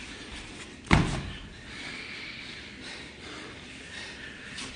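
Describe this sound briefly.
Two grapplers wrestling on foam puzzle mats: bodies scuffing and shifting on the mat.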